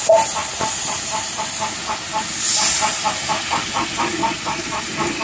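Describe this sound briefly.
Curry masala sizzling and hissing in a metal wok over a wood fire.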